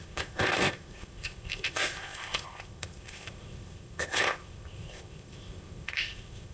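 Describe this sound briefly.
Hands working on a plastic scooter key-switch housing with a small hex key: irregular clicks, taps and light scrapes of plastic and metal parts, with a few sharper knocks.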